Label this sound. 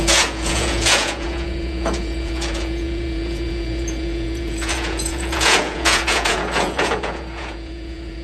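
tow truck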